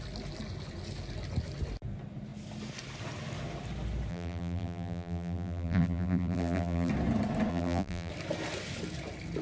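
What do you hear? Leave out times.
Water running into a large steel basin of rice.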